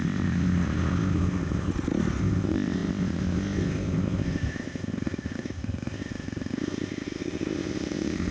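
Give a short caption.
Small motorbike engine running under riding load, with long steady stretches broken several times by the engine revving up and dropping back as the throttle is opened and closed.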